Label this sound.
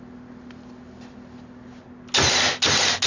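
track saw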